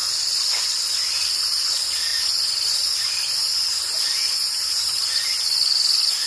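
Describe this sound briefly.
Steady chorus of forest insects, a continuous high-pitched buzz.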